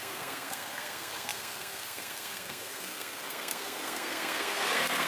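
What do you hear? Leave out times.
Street ambience.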